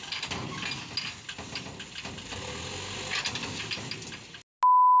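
Dump truck's diesel engine running while its raised bed tips out a load of soil, with scattered clattering and cracking as the soil falls. The sound cuts off suddenly, followed by a loud, steady high beep lasting about a second.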